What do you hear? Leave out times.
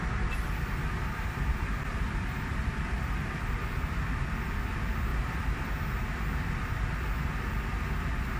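Steady rushing, rumbling noise of an electrostatic powder coating booth at work.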